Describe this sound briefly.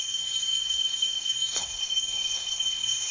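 Chorus of tropical forest insects calling steadily, several high-pitched tones layered together. A few sharp clicks and knocks sound now and then over it.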